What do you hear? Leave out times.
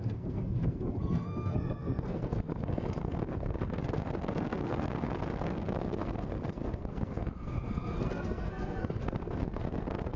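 Rocky Mountain Construction wooden roller coaster train at full speed: a loud, steady rush of wind on the microphone over the rumble of the train on the track.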